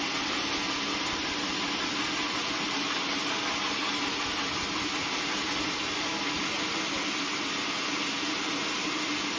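Band sawmill running steadily, its blade sawing through a squared timber beam: a continuous machine hum under a dense hiss.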